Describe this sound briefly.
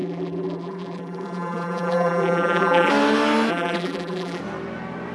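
Sport motorcycles riding past on a race circuit one after another, engines revving up and down through the gears, the pitch rising and falling with each pass.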